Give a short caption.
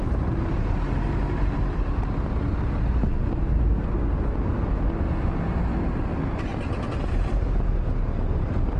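City street traffic: cars and other vehicles running along the road, a steady engine and tyre noise.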